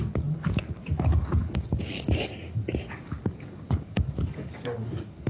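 Stylus tapping and clicking on a drawing tablet while handwriting, in sharp, irregular taps a few times a second.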